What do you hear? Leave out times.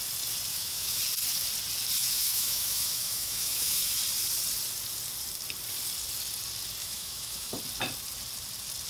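Butter sizzling and bubbling as it melts on a hot Himalayan salt block over a gas grill: a steady hiss.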